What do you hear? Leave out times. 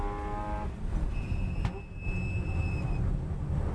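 Turbocharged twin-rotor 13B rotary engine of a race-prepared Mazda RX-7 FD3S heard from inside the cockpit, pulling hard with its pitch climbing and dropping back at each of several upshifts. A short high whistle comes at some of the gear changes.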